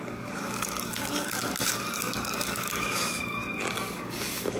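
A person biting into and chewing a crispy oven-baked chicken wing, tearing the meat from the bone. A cluster of sharp crunching clicks comes between about one and two seconds in.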